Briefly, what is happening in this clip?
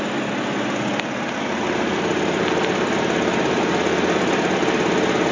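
Top-loading washing machine in its spin cycle, the tub spinning fast with a steady mechanical running hum.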